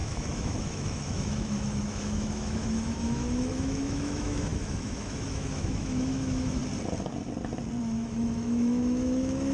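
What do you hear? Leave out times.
Honda scooter's small engine running under way, with wind rushing over the microphone.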